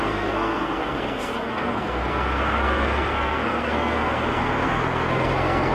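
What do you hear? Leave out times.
Wind rushing on a bike-mounted microphone mixed with street traffic, including the low rumble of a city bus engine close alongside.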